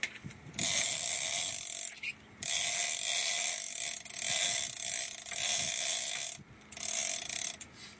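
Large conventional fishing reel whirring as its spool turns, in several spells that stop and start: one of about a second, then a long run of about four seconds, then a short one near the end.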